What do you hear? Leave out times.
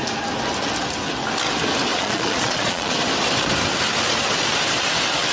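Heavy storm rain and wind hissing, full of small clicks and rattles.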